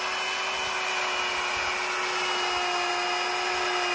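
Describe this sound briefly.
Electric plunge router running in a homemade sled jig while surfacing a wooden board. A steady high motor whine rides over the hiss of the bit cutting.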